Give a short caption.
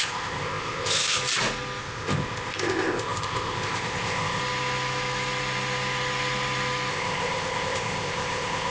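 Creality K2 Plus 3D printer running a print: a steady whir of fans with several whining motor tones that change pitch abruptly a few times.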